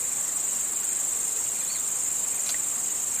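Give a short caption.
Steady high-pitched insect chorus, constant throughout.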